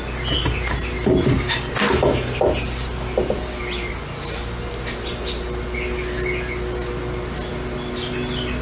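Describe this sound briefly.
Foam brush strokes spreading stain over a wooden 1903A3 rifle stock: soft, repeated rubbing and swishing.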